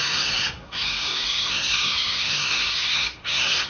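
Small electric drive motors of a ROBOTIS PLAY 700 OLLOBOT robot car whining as it drives under phone-app control. The whine stops briefly about a second in and twice near the end, starting again each time.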